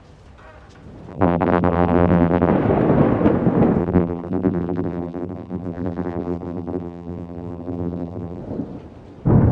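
Rain falling steadily, then a sudden loud thunderclap about one and a half seconds in that rumbles on and slowly fades over several seconds. A second thunderclap breaks just before the end.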